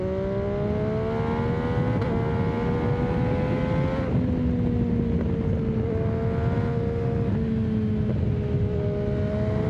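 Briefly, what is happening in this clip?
MV Agusta Dragster 800 RR's three-cylinder engine through a Fresco Trio Corse exhaust with dB-killer fitted, pulling under throttle at road speed. Its pitch climbs and drops back sharply several times, over steady wind rush.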